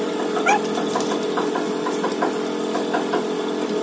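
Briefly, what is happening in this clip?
German Shepherd puppy whimpering in a few short, high, rising squeaks while being towel-dried after a bath, over a steady low hum.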